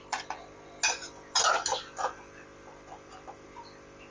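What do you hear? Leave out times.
A metal slotted spoon knocking and clinking against a kadai and a plate as boiled jackfruit pieces are scooped out of their water and set down. Irregular sharp knocks.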